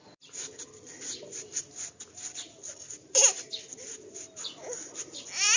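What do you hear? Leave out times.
A toddler's high-pitched vocalizing.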